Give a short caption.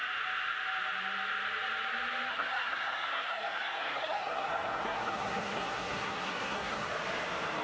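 Sapporo Tozai Line rubber-tyred subway train pulling out of the platform. Its electric motors whine.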